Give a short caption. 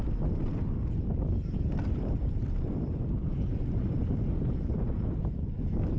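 Wind buffeting the camera's microphone while riding a mountain bike fast downhill, over the rumble of knobby tyres on a hard-packed dirt trail. Frequent clicks and knocks from the bike jolting over the rough surface run through it.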